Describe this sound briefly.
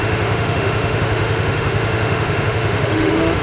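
Small engine running steadily, driving the hydraulics of a Jussi 400 ATV trailer crane as its grapple arm swings.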